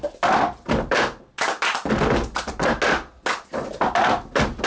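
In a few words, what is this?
taps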